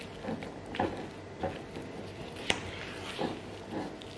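Silicone spatula stirring a thick ricotta and mascarpone cream with icing sugar in a bowl: soft wet scrapes and squelches every half second or so, with one sharp tap against the bowl about halfway through.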